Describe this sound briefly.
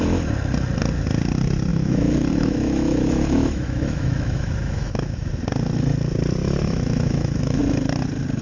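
Enduro dirt bike engine running along a rough trail, its pitch rising and falling with the throttle, heard from a helmet camera, with a few sharp knocks from the bike over the ground.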